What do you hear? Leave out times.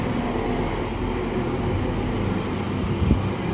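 Steady low mechanical hum with a faint drone, like a motor running, under background room noise.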